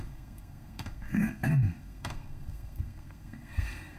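A handful of separate computer keystrokes and mouse clicks, spaced irregularly. A brief low voice sound, like a throat noise, comes about a second in and is the loudest thing.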